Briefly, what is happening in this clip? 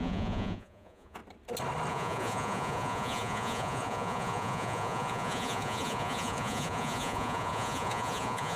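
Small homemade lathe running with a steady whine.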